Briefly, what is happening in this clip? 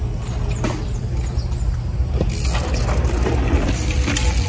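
Mountain bike rolling over rough ground: a steady low rumble with scattered clicks and rattles.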